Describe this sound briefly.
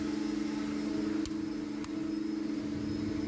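Felder CF 731 combination woodworking machine running: its electric motors and spinning cutters give a loud, steady hum, with a few sharp clicks over it.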